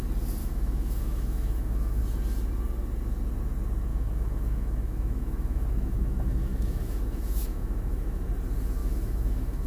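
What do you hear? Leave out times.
Camper van driving slowly: a steady low engine and road rumble heard from inside the cab.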